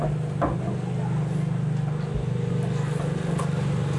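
A steady, low engine hum, with a couple of light clicks in the first second.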